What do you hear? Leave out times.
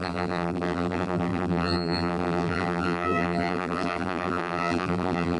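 Komatsu PC200 crawler excavator travelling on its steel tracks: the track links clank and squeal over the diesel engine. It grows louder as it comes closer.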